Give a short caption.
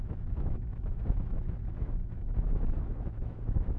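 Wind buffeting an action camera's microphone on a moving motorcycle: a loud, fluttering low rumble, with the motorcycle's engine and road noise beneath it.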